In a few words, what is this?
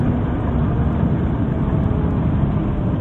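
light aircraft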